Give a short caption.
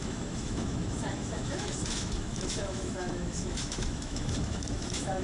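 Duquesne Incline funicular car climbing its track on the hauling cable: a steady low rumble with frequent irregular clicks and rattles from the car and rails.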